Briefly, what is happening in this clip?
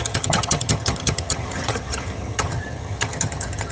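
Keys clicking on a Dell Inspiron 8500 laptop keyboard in irregular runs of presses.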